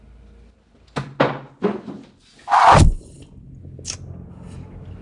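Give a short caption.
Loud, exaggerated slurping of tea from a china cup.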